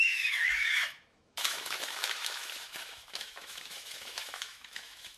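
A toddler's high-pitched shriek, wavering and falling, lasting about a second. After a short pause comes a sheet of crumpled paper being crinkled and opened out by hand, a dry crackle of many small ticks.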